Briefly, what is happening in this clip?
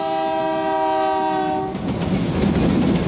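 Train horn sounding three blasts.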